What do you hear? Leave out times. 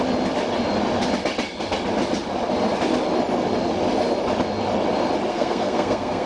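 Passenger train coach running along the track, heard from on board: a steady rolling rumble with the wheels clicking over rail joints now and then.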